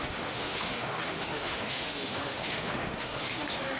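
Irregular footsteps of several people walking in flip-flops and sandals on a concrete dock walkway, slapping and scuffing, with faint voices in the background.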